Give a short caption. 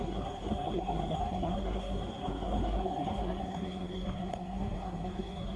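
Whirlpool FL 5065 front-loading washing machine running its 600 rpm spin with an unbalanced load: a steady motor whine with several held tones over a low rumble.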